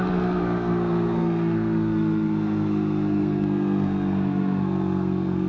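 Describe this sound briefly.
Suzuki GSX-R150 single-cylinder engine running through a WRX GP5 K1 aftermarket full-system exhaust while riding.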